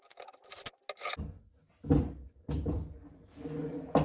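Heavy beech workbench parts handled on a wooden workbench top: a few light clicks at first, then from about one and a half seconds in, dull wooden knocks and scraping as the blocks and the laminated beech top are set down and shifted into place.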